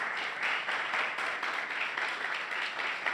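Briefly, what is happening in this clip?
Audience applauding.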